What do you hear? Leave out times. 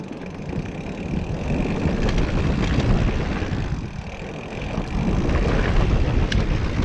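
Mountain bike being ridden over a dirt trail: wind buffeting the microphone, tyres rolling and the bike rattling, with many small knocks as it goes over bumps.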